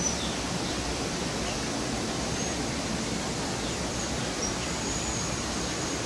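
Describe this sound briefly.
Steady, even outdoor background noise with faint, scattered bird chirps above it.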